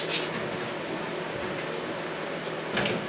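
Felt-tip marker writing on a whiteboard: a short scratchy stroke under half a second in and another about three seconds in, over a steady room hiss.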